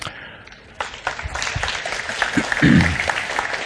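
Audience applauding, starting about a second in and carrying on steadily.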